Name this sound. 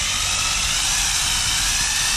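power tool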